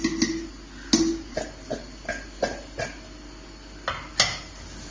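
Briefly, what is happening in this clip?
Stainless steel bowls clinking: flour is tipped from a small steel bowl into a steel mixing bowl of boiled baby corn, and the corn is tossed in it by hand, giving about a dozen short, sharp taps, some with a faint metallic ring.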